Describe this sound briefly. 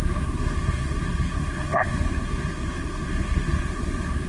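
A person calling moose by voice.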